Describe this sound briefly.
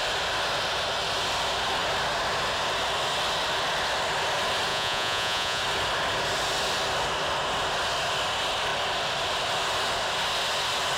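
Twin Rolls-Royce Trent 772 turbofans of an Airbus A330-200 running at taxi power, a loud steady jet whine and rush as the airliner taxis close toward the listener.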